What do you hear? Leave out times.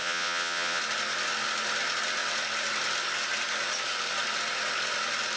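Vertical milling machine running steadily, its cutter taking a skim cut across the glued-on bronze of a shaper rocker arm.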